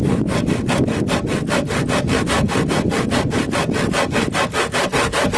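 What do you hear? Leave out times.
Handsaw cutting a kerf about half an inch deep across a timber beam for a dovetail shoulder.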